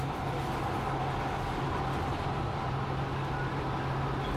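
Steady running noise inside a Kinkisharyo P3010 light rail car on the move: a constant low hum with a steadier, higher whine, over an even rumble and hiss of the train travelling on the track.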